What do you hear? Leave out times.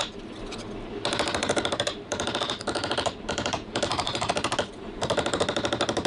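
Steel body hammer striking the edge of a sheet-steel patch held on a steel dolly, curling a radius into the repair piece.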